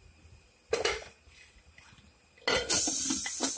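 Aluminium pressure cooker lid being fitted and closed. There is a short knock about a second in, then from near three seconds a loud metal-on-metal clatter and scrape, with a sharp knock near the end as the lid seats.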